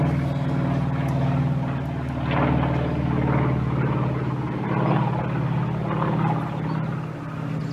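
Twin-engine jet airliner flying overhead, its engines giving a steady rumble with a low drone, swelling and easing slightly as it passes.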